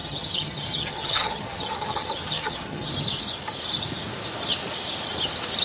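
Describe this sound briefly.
A steady, high-pitched insect drone with many short bird chirps over it: summer countryside ambience.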